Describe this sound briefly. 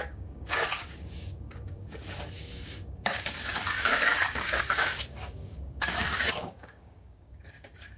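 Steel trowel scraping and working wet mortar in irregular strokes.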